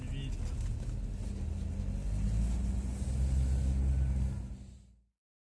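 Minibus engine and road noise heard from inside the cabin, a steady low drone that fades out to silence about five seconds in.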